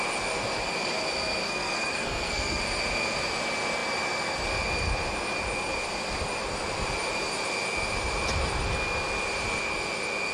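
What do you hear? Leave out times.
Jet engines at taxi idle, a steady high whine, from a taxiing Beechcraft 400A business jet's twin turbofans.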